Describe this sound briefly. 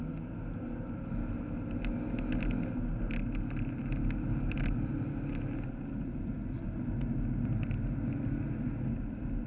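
Heard from inside the cabin, a Vauxhall Astra VXR's turbocharged 2.0-litre four-cylinder engine runs under load at track speed, its note rising and falling as it is driven, over steady tyre and road noise. Scattered sharp clicks and rattles come through now and then.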